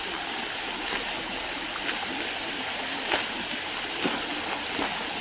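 A small hillside stream running steadily, heard as an even wash of water noise, with a few faint crunching footsteps on stony ground.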